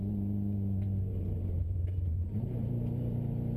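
Interior sound of a Subaru rally car's flat-four engine running under load on a snowy gravel stage, with road noise underneath. The steady engine note breaks briefly about a second in, then picks up again slightly higher in pitch.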